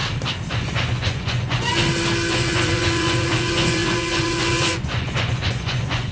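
Steam locomotive chuffing at about four puffs a second, then its steam whistle blowing one long steady note, rising slightly at the start, for about three seconds before the chuffing returns.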